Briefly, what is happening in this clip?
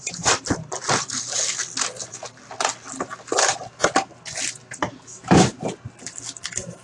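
A cardboard hobby box of hockey card packs being opened and its foil-wrapped packs pulled out and stacked by hand.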